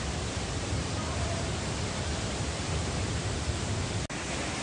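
Steady rush of a waterfall, an even wash of noise that briefly cuts out about four seconds in.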